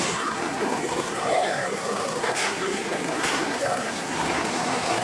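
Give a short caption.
Street crowd chatter.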